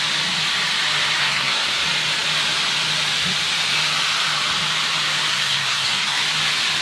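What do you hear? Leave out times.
Steam locomotive venting steam in a continuous loud hiss.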